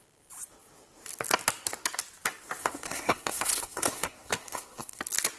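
Paper backing being peeled off double-sided tape as the tape is wrapped around a motorcycle handlebar: a quick, irregular run of crackles and small rips that starts about a second in.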